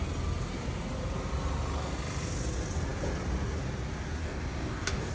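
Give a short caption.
Food frying on a large flat iron griddle.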